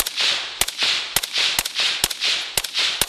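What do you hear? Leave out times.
Suppressed Steyr AUG bullpup rifle fired rapidly in semi-auto.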